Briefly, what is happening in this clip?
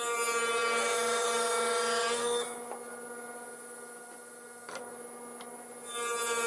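Table saw running with a steady whine as its blade rips the edges of ash boards.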